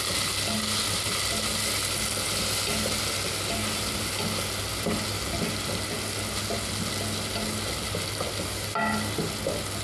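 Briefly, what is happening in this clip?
Curry leaves and chopped onion frying in oil in a pot, a steady sizzle as a wooden spoon stirs them.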